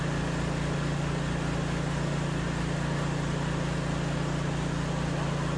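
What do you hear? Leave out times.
Engine running steadily at one constant speed, a loud, even hum that neither rises nor falls.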